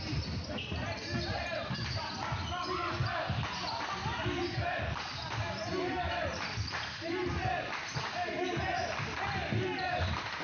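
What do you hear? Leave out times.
Basketball game in a large gym: a ball bouncing repeatedly on the court under shouting from players and spectators.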